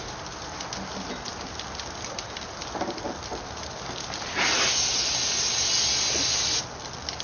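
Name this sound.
aerosol spray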